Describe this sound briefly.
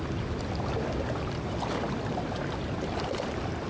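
Steady harbour ambience: a low, even rumble of water and air, with a few faint clicks and knocks.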